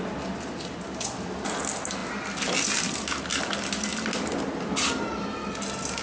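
Coarse salt being scattered by hand over raw fish steaks in a bowl: a run of small irregular clicks and hisses as the crystals land, with the hand brushing the fish. It is loudest about two and a half seconds in.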